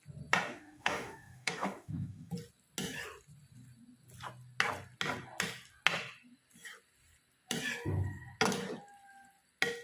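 A spatula knocks and scrapes against a nonstick wok while noodles and vegetables are tossed, in irregular knocks about two a second.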